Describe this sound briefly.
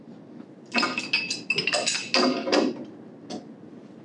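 Pipe wrench tightening a threaded steel pipe union: clusters of metal clinks and scrapes as the jaws bite and are reset on the fitting, in four bouts with short pauses between.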